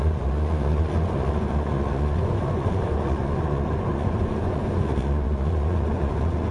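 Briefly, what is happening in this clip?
Car driving along a sealed road: a steady low rumble of road and engine noise, heard from inside the car.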